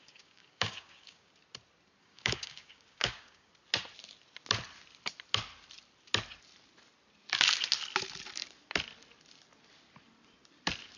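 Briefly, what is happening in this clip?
Hatchet chopping into a pine pole.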